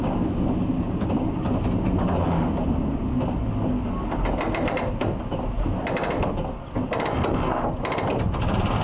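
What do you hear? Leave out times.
Historic tram running on its rails, heard from the driver's cab: steady motor and wheel noise.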